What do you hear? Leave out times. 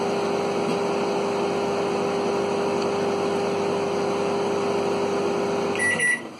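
Microwave oven running with a steady hum.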